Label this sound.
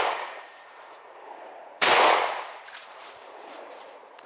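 shotgun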